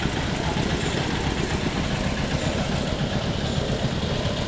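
Piyaju (onion fritters) deep-frying in a large wok of hot oil, sizzling steadily, over a steady low rumble.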